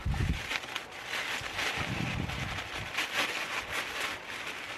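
Tissue paper rustling and crinkling as a wrapped gift is pulled open by hand, with a low handling bump near the start and another around two seconds in.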